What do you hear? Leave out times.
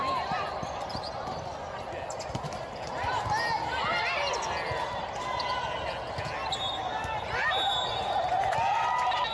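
Indoor volleyball being played: the ball being struck and bouncing at intervals, under steady indistinct calling and chatter from players and spectators in a large echoing hall.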